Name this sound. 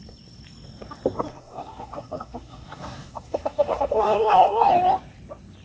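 chicken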